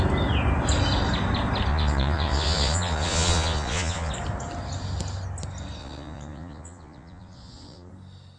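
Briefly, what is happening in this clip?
Outdoor ambience: a steady low rumble.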